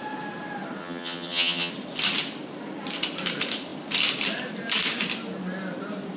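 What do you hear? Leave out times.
Dayan ZhanChi 3x3 speedcube turned rapidly by hand during a timed solve.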